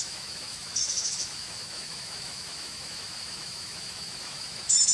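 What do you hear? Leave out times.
Steady high-pitched drone of insects such as crickets or cicadas.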